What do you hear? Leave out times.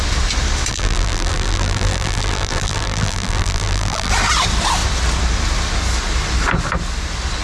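A steady, fluctuating low rumble with scattered sharp clicks and knocks as camera gear is handled in the back of a van.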